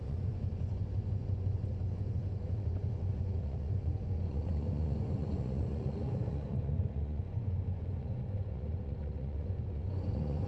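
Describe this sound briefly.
Caterpillar C13 inline-six diesel engine of a NABI 40-foot transit bus running while the bus is under way, heard from the rear seats inside the cabin as a steady low rumble.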